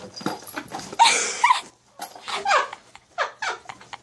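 A cat giving several short, wavering growl-like calls, about a second apart, as it swats and tussles.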